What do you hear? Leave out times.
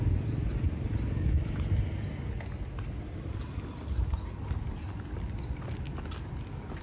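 A vehicle passes on the road.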